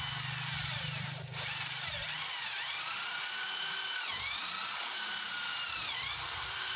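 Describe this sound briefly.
Corded electric drill boring holes into a wooden plank.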